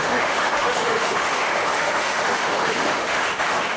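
An audience applauding: steady, dense clapping from many hands.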